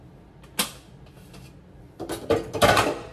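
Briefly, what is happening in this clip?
A dishwasher being unloaded: the door and rack opening.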